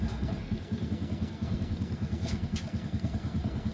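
Suzuki motorcycle engine running steadily with a quick, even pulse, the bike on its stand in second gear so the rear wheel and chain turn for chain cleaning. Two short hisses come about two and a half seconds in.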